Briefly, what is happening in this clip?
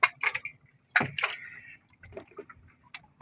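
Irregular sharp clicks and taps from a squid jig and handline being handled against the boat, over a faint steady hum.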